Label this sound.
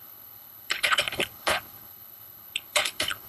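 keyboard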